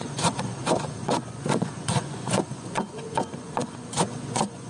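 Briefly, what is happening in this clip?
Cleaver striking a wooden cutting board: a few separate knocks.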